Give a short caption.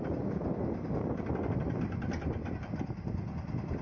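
Diesel engine of a Komatsu PC200 hydraulic crawler excavator running steadily at close range.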